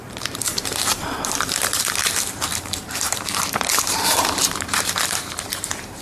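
Wrapper of a Subway snack wrap crinkling and crumpling as it is unwrapped by hand, in quick irregular crackles.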